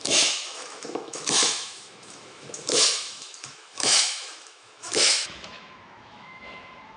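A manual hand staple gun firing five times, about a second apart, each a sharp snap as it drives a staple to fix the corner strips of a door's plaster-in frame in place.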